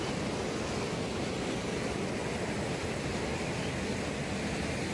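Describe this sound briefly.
Loud, steady rushing of a fast, rocky mountain stream.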